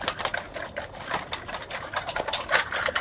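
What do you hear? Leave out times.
Dog eating dry kibble from a metal bowl: a fast, irregular run of crunches and clicks.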